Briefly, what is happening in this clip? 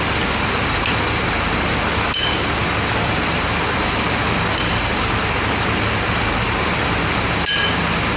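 A serving spoon clinking against a glass baking dish while spreading filling: four short, sharp, ringing clinks spaced irregularly.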